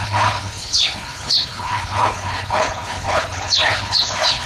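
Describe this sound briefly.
Birds chirping again and again in short falling notes, with a dog yapping in the background over a low steady hum.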